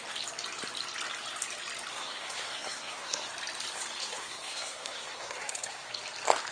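Steady trickling of water, with one short sharp sound sliding down in pitch about six seconds in.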